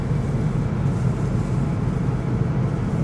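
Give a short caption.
Steady engine and airflow noise heard inside the cabin of a Boeing 777-200 airliner, a deep rumble under a broad hiss.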